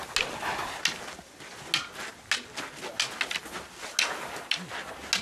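Long wooden staffs clacking together in Canarian stick fighting (juego del palo): about ten sharp wooden knocks at an uneven pace, some in quick succession.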